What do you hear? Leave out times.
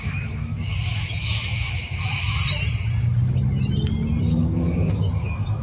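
Birds calling and chirping.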